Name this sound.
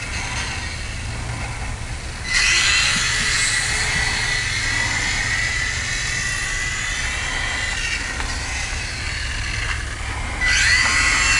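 RC airplane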